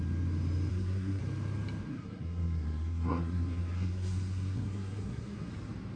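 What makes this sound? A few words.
truck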